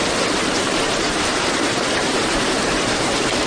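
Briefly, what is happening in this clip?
Steady rain sound, an even hiss of falling water, used as the masking track of a subliminal recording.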